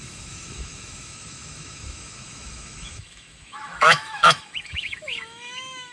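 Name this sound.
goose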